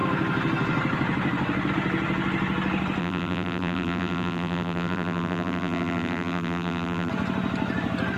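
Hand tractor (power tiller) engine running steadily with a rapid, even chugging pulse as it ploughs a flooded rice paddy.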